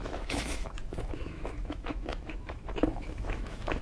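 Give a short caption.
Close-miked bites and chewing of bread and crusty pastries on a clip-on microphone: repeated sharp crunches and crackles of crust between mouthfuls of chewing.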